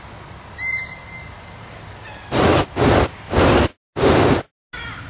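A bird giving four loud, harsh caws in quick succession, the last the longest. The sound drops out abruptly twice between the last calls.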